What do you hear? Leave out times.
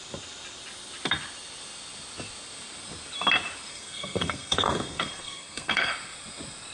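Red clay bricks clinking and knocking against one another as they are picked off a pile and set into a woven bamboo basket.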